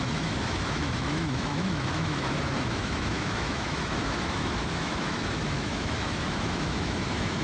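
Steady, loud rush of a waterfall, with faint voices in the first couple of seconds.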